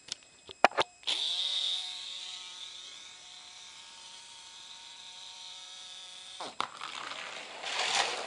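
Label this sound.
toy car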